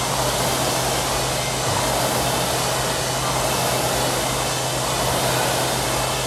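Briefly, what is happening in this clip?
Rowing machine's flywheel fan whooshing steadily as it is rowed hard, with a constant low hum underneath.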